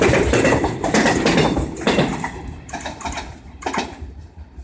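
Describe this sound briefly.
Freight train's loaded container wagons rolling past close by: a loud, steady rumble of steel wheels on rails with many irregular clacks.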